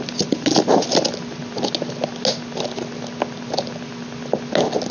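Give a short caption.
Hands handling a small clear plastic slime container: scattered light clicks and crackles of plastic.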